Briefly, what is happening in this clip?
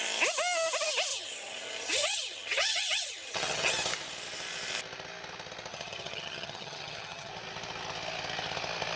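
Two-stroke chainsaw with a carbide-tipped saw chain, revved up and down in short blips while limbing branches.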